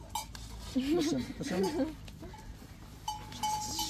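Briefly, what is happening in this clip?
Goat bells clinking and ringing as the herd moves.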